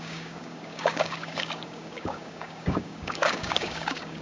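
Hooked bass thrashing and splashing at the surface beside the boat, in two bursts of splashes with a low knock between them, over a steady low hum.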